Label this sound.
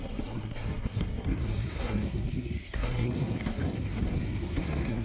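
wind noise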